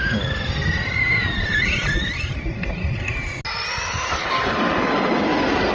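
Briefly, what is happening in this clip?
RC car's electric motor whining, the pitch rising and falling as it is driven hard, over the rumble of its tyres. After a sudden cut, a hiss of tyres on wet asphalt swells and fades as the RC car drives past, with a faint steady motor whine.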